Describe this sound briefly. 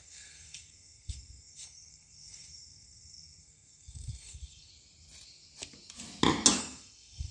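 A metal blade scraping and cutting a short piece of white PVC pipe held in the hand: scattered scrapes and clicks.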